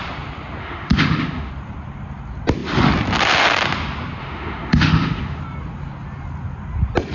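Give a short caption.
Sprinkle Donut consumer fireworks cake firing shots one at a time.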